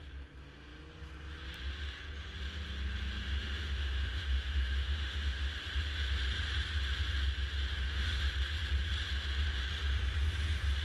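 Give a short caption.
Yamaha snowmobile engine running while riding along a trail, its pitch rising and falling with the throttle.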